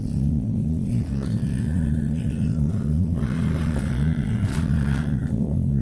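Black marker tip scratching on a stack of construction paper while tracing around a hand, in two faint stretches from about a second in, over a steady low hum.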